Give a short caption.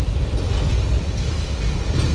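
Freight train rolling past: a steady rumble of the cars, with the wheels clicking over the track.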